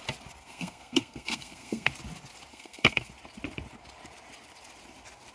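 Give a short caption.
Sheep eating grain and jostling at a metal feed trough.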